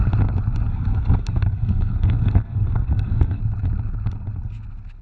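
Mountain bike riding over a rough dirt and stone trail, picked up by a camera riding along: a steady low rumble of wind buffeting the microphone, with frequent rattling clicks from the tyres and bike on the stones. It fades out near the end.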